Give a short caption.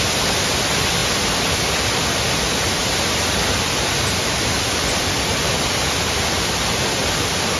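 Pen Pych waterfall pouring down a rock face: a steady, even rush of falling water.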